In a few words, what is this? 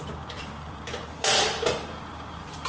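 power drill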